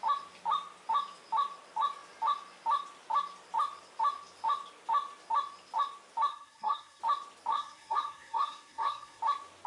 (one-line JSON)
{"title": "Iriomote Jima - Iriomote Jima (daytime and night-time recordings)", "date": "2007-05-05 22:00:00", "description": "Bird and amphibian life on Iriomote\nrecorded onto a Sony Minidisc recorder", "latitude": "24.27", "longitude": "123.85", "altitude": "101", "timezone": "Asia/Tokyo"}